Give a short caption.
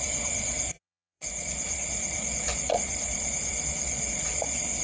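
Crickets trilling steadily at night, two continuous high-pitched tones.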